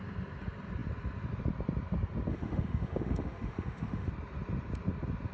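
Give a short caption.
A car's air-conditioning fan runs steadily inside the cabin over a low, uneven rumble.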